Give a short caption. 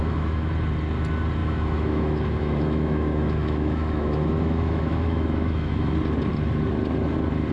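Off-road side-by-side engine, a Polaris RZR, running steadily under way at a fairly constant speed, its pitch shifting only slightly.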